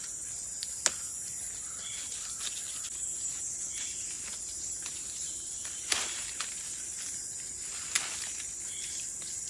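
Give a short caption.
A steady high-pitched chorus of forest insects, broken by scattered short snaps and rustles of young melinjo leaves being plucked by hand.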